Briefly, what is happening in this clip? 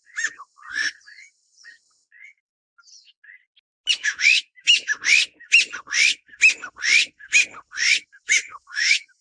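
Taiwan bamboo partridge calling.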